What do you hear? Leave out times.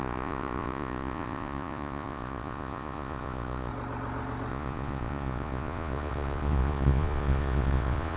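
Renault T430 truck's 11-litre six-cylinder diesel engine idling steadily, its level swelling and fading gently over the span.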